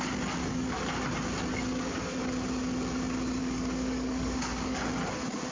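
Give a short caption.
Sumitomo SH210 hydraulic excavator's diesel engine running steadily with a held hum.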